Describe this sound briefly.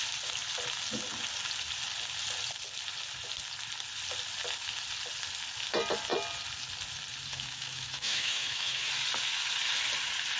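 Sliced onions sizzling in hot coconut oil in a metal wok as they are stirred with a wooden spoon.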